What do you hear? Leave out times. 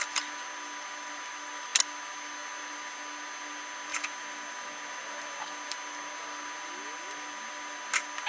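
Light, scattered clicks and taps of a circuit board and small hand tools being handled on a workbench.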